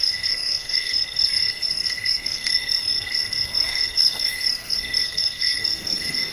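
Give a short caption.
Night chorus of crickets and other insects.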